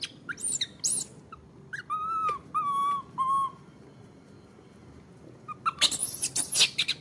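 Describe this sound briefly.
Baby long-tailed macaque crying.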